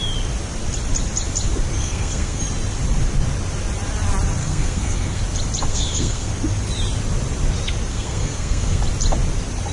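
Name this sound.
insects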